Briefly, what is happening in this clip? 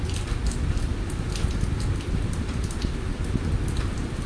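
Sliced onions frying in hot oil in a steel kadai, stirred with a spatula: a steady sizzling hiss with scattered crackles.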